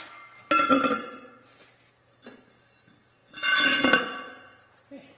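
Steel suspension parts clanging as a Model T leaf spring is worked into place on a Model A Ford chassis: two loud ringing metal clangs, about a second in and again about three and a half seconds in, each ringing on briefly, followed by a few faint knocks.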